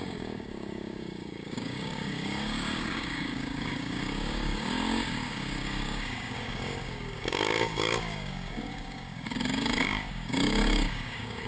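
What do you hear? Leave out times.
Dirt bike engines running at low trail speed, the helmet-mounted camera's KTM loudest, with a pit bike alongside. The engine note rises and falls with the throttle.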